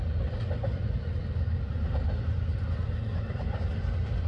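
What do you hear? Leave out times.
Double-stack intermodal well cars loaded with shipping containers rolling past on the rails, a steady low rumble of wheels on track with a few faint clicks.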